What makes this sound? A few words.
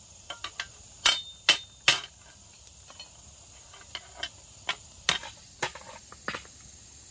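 knife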